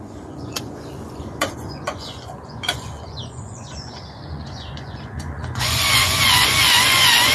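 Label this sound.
power screwdriver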